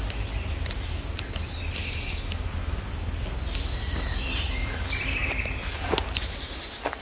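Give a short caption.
Wild birds chirping and calling on and off, over a low steady rumble. A few sharp clicks.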